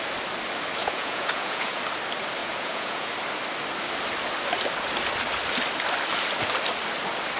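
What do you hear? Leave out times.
Shallow river water rushing over stones in a steady wash, with a few faint clicks.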